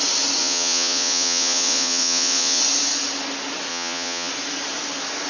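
Wire-wrapped (Johnson) screen welding machine running: a steady hiss over a steady low hum. The sharper part of the hiss eases off about two and a half seconds in, and the sound stops abruptly at the end.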